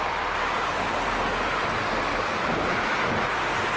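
Steady, even hiss of a thunderstorm, with a brief low rumble about three seconds in.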